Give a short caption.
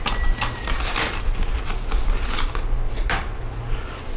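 Handling noise from the phone's box and accessories: a scatter of sharp clicks and light taps as items are picked up and set down.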